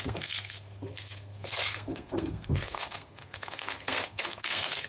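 Plastic sweet wrapper of Sparks Sour Nuggets crinkling in irregular crackles as it is twisted and pulled at to be torn open.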